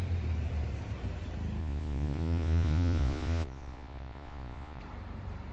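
A motor vehicle's engine running close by, rising in pitch as it speeds up. About three and a half seconds in it cuts off suddenly, giving way to quieter, steady street noise.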